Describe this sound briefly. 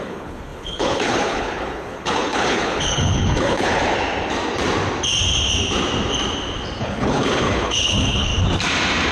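A squash rally: the ball is struck by rackets and thuds off the court walls in a quick run of sharp impacts. Short high squeaks of shoes on the wooden court floor come in between the hits.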